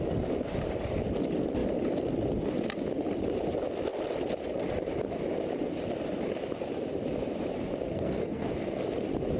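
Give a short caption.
Towed sled sliding and scraping over packed, icy snow at speed: a steady, loud scraping rumble.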